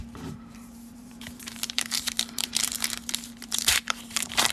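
Wrapper of a 2020 Topps Update baseball card pack being torn open and crinkled by hand. The dense crackling starts about a second in.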